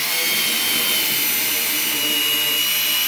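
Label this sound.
drill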